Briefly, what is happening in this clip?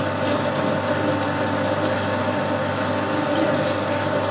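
Electric meat grinder running steadily.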